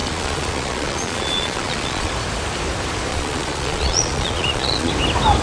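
Outdoor ambience: a steady background hiss with small birds chirping. A few faint chirps come early, then a busier run of chirps from about three and a half seconds in.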